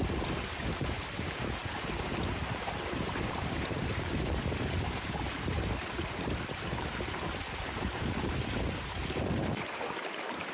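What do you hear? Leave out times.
Steady rush of flowing river water.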